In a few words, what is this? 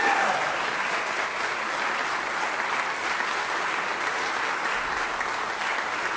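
applause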